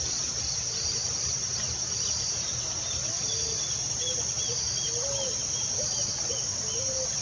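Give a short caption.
Insects trilling steadily at a high pitch.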